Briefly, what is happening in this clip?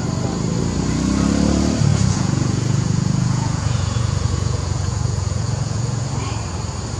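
Insects chirring steadily as a high, continuous outdoor background.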